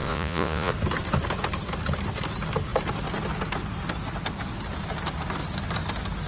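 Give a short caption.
Steady rain falling, with many small drop ticks over a constant low hum.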